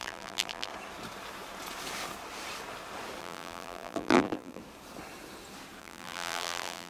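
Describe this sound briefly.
Light clicks and taps as tofu is slid from its plastic tray into a pot.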